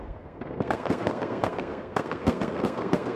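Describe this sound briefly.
Consumer firework cake firing a rapid series of shots: sharp bangs and pops over a dense, continuous crackle, starting with one loud report.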